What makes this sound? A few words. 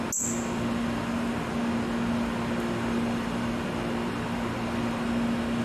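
hum and bird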